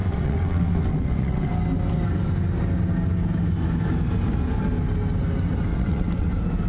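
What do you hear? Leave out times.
Heavy concrete truck's diesel engine running while descending a steep dirt road, heard from inside the cab.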